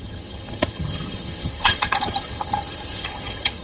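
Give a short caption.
Small clicks and taps from hands handling the thread and tools at a fly-tying vise.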